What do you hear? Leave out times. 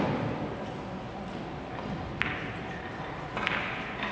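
Billiards hall ambience.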